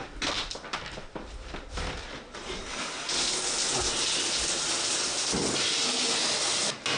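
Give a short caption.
Footsteps thudding up wooden stairs.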